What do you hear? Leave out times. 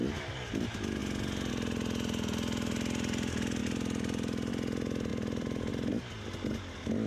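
Husqvarna two-stroke enduro motorcycle engine working at low revs as the bike crawls up steep, rocky, leaf-covered ground.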